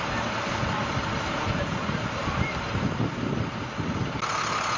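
Emergency vehicles idling at the roadside, with wind rumbling on the microphone. About four seconds in, the sound changes abruptly and a steady whine joins in.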